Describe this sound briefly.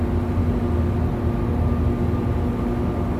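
Interior sound of a Class 197 diesel multiple unit.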